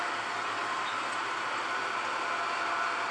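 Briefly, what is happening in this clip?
Empty coal train rolling past and away, with the steady running of a CP ES44AC diesel-electric locomotive at the rear of the train mixed with the rumble of wheels on rail.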